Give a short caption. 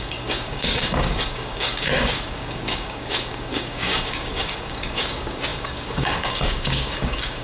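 Close-up eating sounds: a person biting and chewing mouthfuls of fish pie mash and lettuce salad, with the fork clicking and scraping on the plate.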